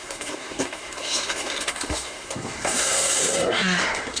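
Felt-tip markers tapping and scribbling on paper: light scattered ticks at first, then a louder stretch of fast scratchy scribbling past the middle.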